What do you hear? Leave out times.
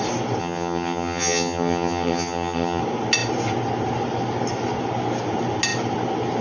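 Chicken chunks sizzling in a frying pan on the stove while a metal spatula stirs them, clinking and scraping against the pan now and then.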